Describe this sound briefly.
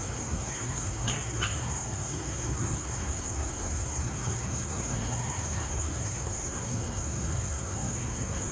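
Steady high-pitched insect chorus.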